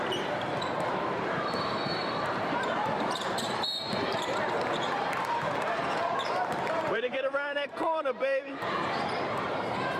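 Basketball being dribbled on a hardwood court, echoing in a large gym over steady crowd and player noise. A person's voice calls out loudly about six and a half seconds in, lasting under two seconds.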